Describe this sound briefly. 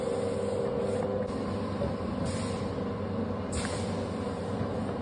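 Carton packaging and filling machinery running with a steady hum and a few held tones.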